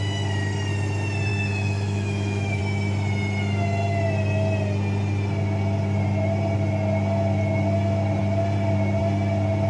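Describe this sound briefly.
AEG Lavamat front-loading washing machine in a spin.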